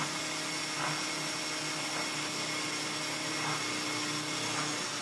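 Oster countertop blender running steadily, mixing a liquid chocolate ice-cream base while thickener powder is added through the lid opening.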